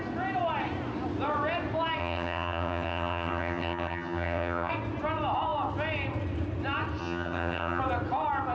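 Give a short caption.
A pack of dirt-track modified race cars running at speed, their engines loud and continuous.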